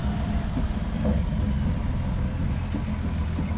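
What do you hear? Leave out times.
A vehicle's engine running with tyre and road rumble as it drives over a dirt two-track and onto a gravel road.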